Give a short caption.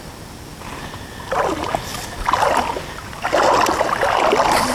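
Mostly near silence.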